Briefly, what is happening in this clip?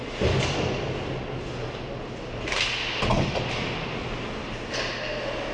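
Ice hockey play close up: skate blades scraping the ice and sticks and puck knocking.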